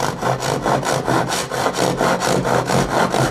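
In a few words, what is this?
handsaw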